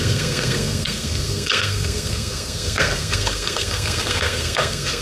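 A few light, sharp clicks and taps from handling things at a kitchen counter, four distinct ones about a second apart, over a low steady hum.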